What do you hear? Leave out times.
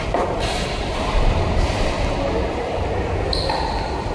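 Room sound of a large, echoing church interior, with a faint murmur of distant voices.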